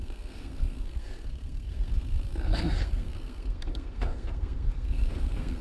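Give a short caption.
2018 Norco Range full-suspension mountain bike descending a dirt singletrack: a steady low rumble of tyres on dirt and wind, swelling now and then, with a few sharp clattering knocks as the bike rattles over rocks.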